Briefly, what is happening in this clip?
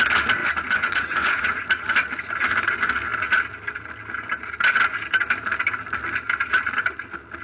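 Rally car at speed on a loose gravel stage, heard from inside the cabin: its engine running hard under load, with a constant clatter of gravel and stones striking the underside and wheel arches.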